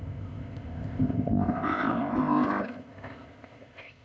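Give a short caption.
Cape buffalo bellowing in distress, a series of drawn-out calls, the first the loudest, while lions hold it down and bite it.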